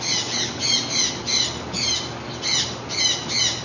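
A bird calling nearby: a run of short, repeated calls about three a second, in two bursts with a brief pause near the middle.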